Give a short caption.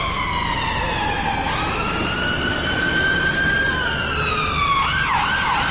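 Ambulance sirens in city traffic.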